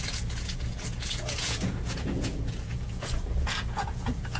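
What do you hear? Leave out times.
Trading cards and plastic wrappers being handled on a table: scattered light rustles and clicks over a low steady hum.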